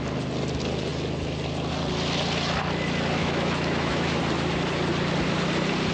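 Side-by-side UTV engine running with a steady drone as its knobby tyre ploughs through a shallow rocky stream, water splashing and spraying off the wheel. The hiss of the splash swells about one and a half to two and a half seconds in.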